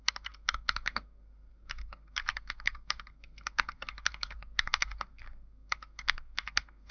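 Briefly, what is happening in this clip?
Typing on a Kemove Snowfox 60% mechanical keyboard fitted with Akko Rose Red linear switches and Epomaker Iceberg XDA-profile keycaps, its case tape-modded and its stabilisers modded.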